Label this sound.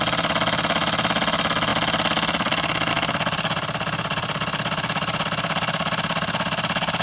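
steam engine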